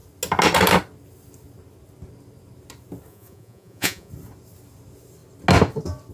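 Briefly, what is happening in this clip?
A kitchen knife cutting a thin sheet of rolled samosa pastry in two on a hard countertop.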